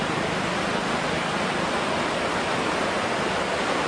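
The Godavari river in flood, fast and turbulent, rushing with a steady, dense noise of churning water.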